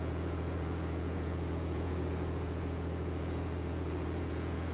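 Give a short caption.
Heavy diesel truck engine running steadily under way, a constant low drone with road noise.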